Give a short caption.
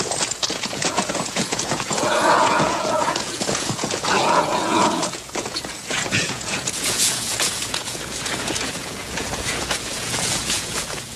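A horse's hooves pounding and scuffing the dirt of a corral as a rider works a lively, bucking horse.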